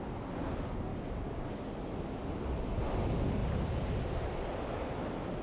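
Ocean surf washing against the shore, with wind buffeting the microphone; the rush swells a little about three seconds in.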